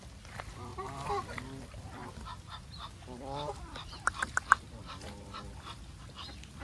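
Geese honking several times, each call short with a bending pitch. A quick cluster of three sharp, loud short sounds comes about four seconds in.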